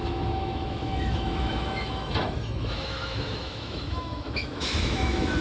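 Toei 5300 series subway car running, heard from inside the car above the line breaker: a steady low rumble of wheels on track with thin steady tones that shift in pitch in steps. A hiss starts about four and a half seconds in.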